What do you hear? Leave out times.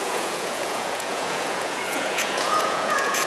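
Steady hiss of a large indoor shopping-mall atrium.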